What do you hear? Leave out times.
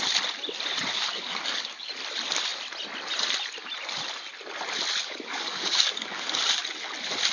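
Legs and rubber boots wading through shin-deep floodwater, a repeated sloshing swish with every stride.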